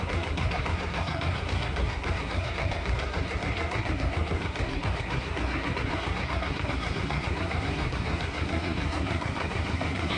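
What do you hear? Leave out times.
Sonalika mini tractor's diesel engine running steadily, with a low, fast even pulse.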